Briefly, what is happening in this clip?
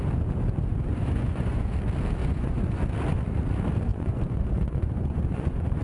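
Wind buffeting the microphone of a camera flying with a paraglider: a deep, steady rush of air with small swells in level.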